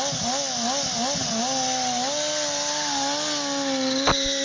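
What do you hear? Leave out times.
2008 (K8) Suzuki sportbike's inline-four held at high revs during a burnout.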